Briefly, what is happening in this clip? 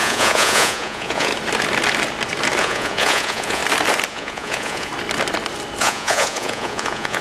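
Peel ply being torn off a cured carbon-fibre and epoxy laminate: a continuous dry crackling rip as the fabric comes away from the cured resin, with a few short squeals.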